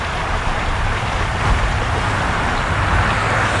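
Steady low rumble of outdoor city background noise: distant traffic heard across an open park, with no distinct events.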